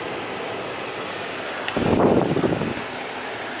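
Steady background hiss of a car's ventilation fan, with a rustling handling noise lasting about a second, a little after halfway, as the handheld milligauss meter is picked up off the floor.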